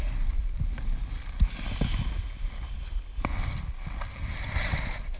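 Handling noise in an inflatable boat: scattered knocks and taps over a steady low rumble, as a caught bass is held up on the line.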